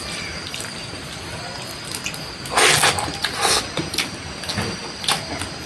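Wet eating sounds: fingers squishing and kneading rice with pork curry, along with chewing, as scattered small wet clicks and one louder burst about two and a half seconds in.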